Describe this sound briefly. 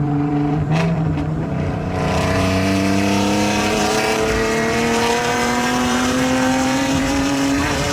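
Infiniti G37S's 3.7-litre VQ37VHR V6 through a straight-pipe exhaust with long-tube headers, heard from inside the cabin. After a couple of brief throttle bursts, it makes a long full-throttle pull in a high gear.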